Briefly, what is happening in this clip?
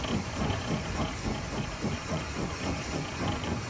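Victorian LSWR T3 class 4-4-0 steam locomotive 563 working a train, its exhaust beats turning into a quick, regular chuffing with steam hissing.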